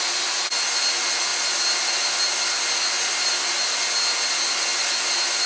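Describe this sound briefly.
Milwaukee portable band saw running steadily, its blade cutting through a small block of 4140 steel. The noise stays even throughout, with a faint high whine over it.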